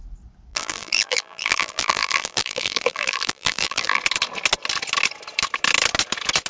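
Wood paneling and trim being pried and torn off a wall: a dense, irregular run of cracks, clicks and scrapes that starts suddenly about half a second in.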